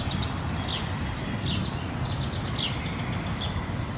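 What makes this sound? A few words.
bird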